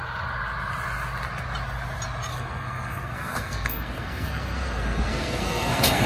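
A motor vehicle's engine running steadily, getting louder over the last couple of seconds, with a few faint clicks.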